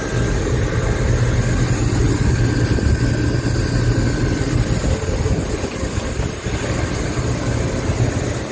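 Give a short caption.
Scania P truck's diesel engine idling steadily.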